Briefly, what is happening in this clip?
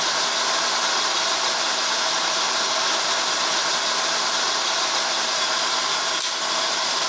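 Vertical milling machine spindle running steadily while a small drill bit is power-fed down into an aluminium casing: a steady machine whir with faint steady tones.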